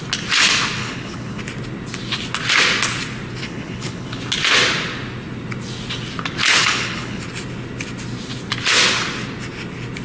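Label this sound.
page turning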